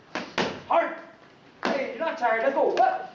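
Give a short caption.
Boxing gloves smacking focus mitts in irregular single punches and quick two- and three-punch combinations, with voices talking between the strikes.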